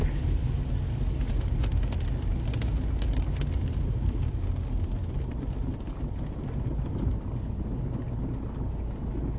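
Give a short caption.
Inside a car driving on a wet road in heavy rain: a steady low rumble of engine and tyres.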